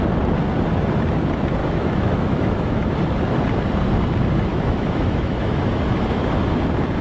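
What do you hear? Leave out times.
Wind rushing over a motorcycle-mounted camera's microphone, with the road and engine noise of the motorcycle riding along at a steady speed.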